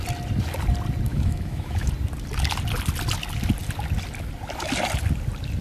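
Lake water sloshing and splashing around bare feet wading into the shallows, over a low, uneven rumble of wind on the microphone.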